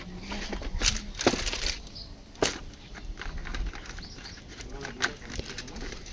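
Cardboard packaging being handled on a wooden bench: irregular rustling and scraping with a few sharp taps, the loudest about one and a half seconds in and near the three-second mark.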